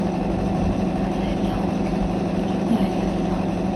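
A steady low hum over a faint rumble, with a small knock about three seconds in.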